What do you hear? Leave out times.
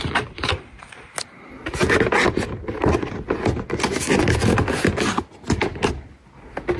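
Plastic pry cards scraping and grinding in the seam of an LG UltraFine 5K monitor's back cover, with irregular sharp clicks and knocks, as the hooks around its edge are worked loose.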